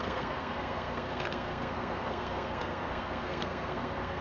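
Freightliner semi truck's diesel engine idling steadily, with a few faint clicks over it.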